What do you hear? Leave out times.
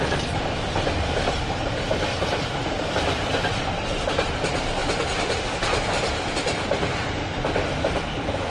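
A freight train hauled by a Class 66 diesel locomotive passing close by.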